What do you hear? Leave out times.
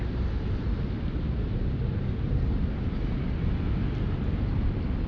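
Steady low rumble of city street ambience, mostly traffic noise.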